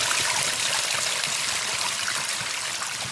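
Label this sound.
stream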